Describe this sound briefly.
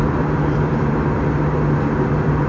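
Jet airliner engines and airflow heard from inside the passenger cabin: a steady noise with a constant low hum and a few fainter steady tones above it.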